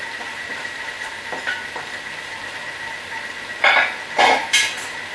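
Chopped chard sautéing in a frying pan with a steady sizzle, and three sharp clatters of kitchenware in quick succession about three and a half seconds in.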